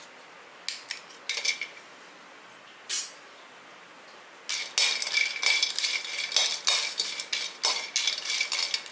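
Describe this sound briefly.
Quill cinnamon sticks snapped by hand and dropped into a dry aluminium kadai, in scattered sharp clicks and clatters.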